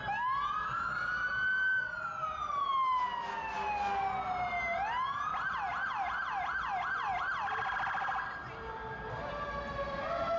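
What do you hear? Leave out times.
Several police car sirens sounding together, overlapping slow rising-and-falling wails.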